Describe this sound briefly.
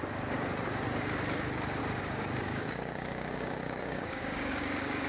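A go-kart's small petrol engine heard from on board at full loudness, its pitch rising and falling as the kart accelerates and brakes around the track.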